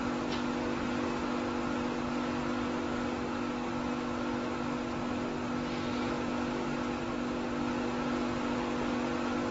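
Steady low hum made of several held tones over a soft hiss, with one faint tick about half a second in.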